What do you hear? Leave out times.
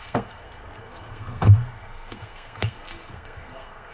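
Trading cards handled by hand as a pack is flipped through: a few faint scattered clicks and taps.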